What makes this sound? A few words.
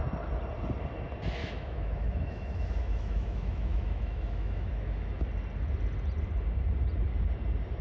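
freight train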